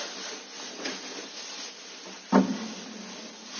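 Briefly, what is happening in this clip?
Footsteps, clothing rustle and small wooden knocks and clicks as a person walks up and settles onto a wooden organ bench.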